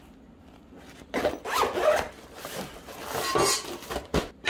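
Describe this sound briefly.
Zipper on a padded fabric storage bag being run along the bag, in a series of scratchy zip strokes as the bag is handled and closed around a cast-iron wok.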